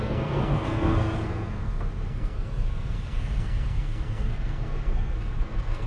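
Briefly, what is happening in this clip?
Toyota Tacoma pickup truck driving slowly on a dirt road, its engine and tyre noise heard from inside the cab as a steady low rumble.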